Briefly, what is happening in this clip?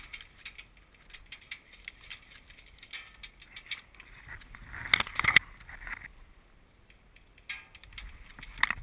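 Rustling and crackling of brush and dry leaves, with rattling of carried gear, as an airsoft player moves quickly through undergrowth.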